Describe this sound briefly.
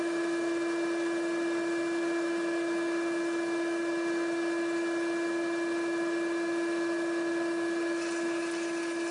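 Shop vac motor running steadily with a constant whine, pulling a vacuum on the engine's crankcase so the oil is held in the pan while the drain plug is out.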